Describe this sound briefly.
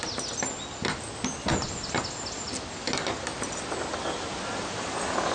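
Keys and a brass padlock being worked open on a metal door hasp.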